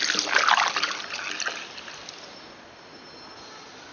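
Liquid fuel additive poured from a bottle through a plastic funnel into a car's fuel filler, a trickling pour that dies away about two seconds in as the bottle empties.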